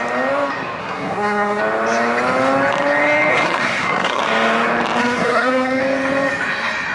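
BMW E30 drift car's engine revving hard as it pulls away, its pitch climbing and dropping back several times as it shifts up through the gears, with bursts of tyre squeal about halfway through.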